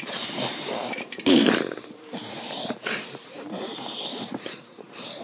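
Irregular, noisy breaths of a person having a seizure, with one louder, throaty breath about a second in.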